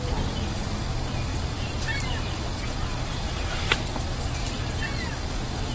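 Wood fire burning in a wood stove over a steady low rumble, with one sharp crackle about three and a half seconds in. Birds chirp briefly now and then.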